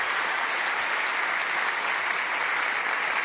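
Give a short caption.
A large audience applauding, a dense and steady clapping that holds at an even level.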